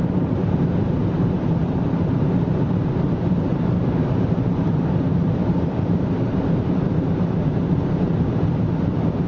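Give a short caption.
Cabin noise of an Opel Insignia OPC at very high Autobahn speed: a steady rush of wind and tyres, with the engine's drone heard through the body.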